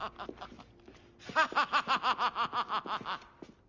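A man's exaggerated, theatrical laugh in two bursts of quick, evenly repeated 'ha-ha-ha' pulses, the second starting about one and a half seconds in and dying away shortly before the end.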